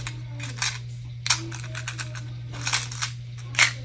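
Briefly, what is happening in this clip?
Scattered light clicks and crinkles of paper and plastic being handled on a desk.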